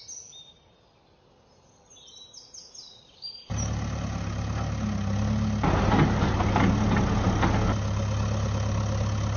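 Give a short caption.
Birds chirping.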